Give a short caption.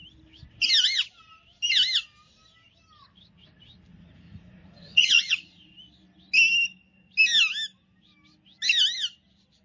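Alexandrine parakeet calling.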